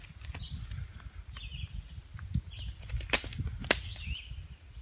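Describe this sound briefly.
Crackling and rustling of footsteps and brushing through forest undergrowth.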